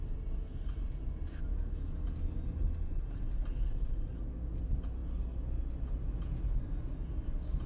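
Cabin noise of a car driving on a city road, heard from inside: a steady, loud low rumble of road and engine noise with a few faint ticks and rattles.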